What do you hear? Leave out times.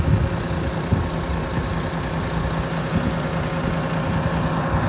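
Volvo FM450 tractor unit's 13-litre six-cylinder diesel idling steadily.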